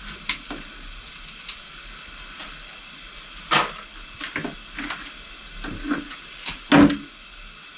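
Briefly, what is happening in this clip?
A few scattered knocks and clicks over a low background.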